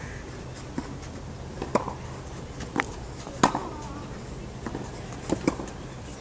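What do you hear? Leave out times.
Tennis rally on a clay court.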